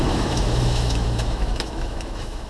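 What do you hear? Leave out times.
Off-road vehicle driving over a rutted dirt track, heard from inside the cabin: a low rumble of engine and tyre noise.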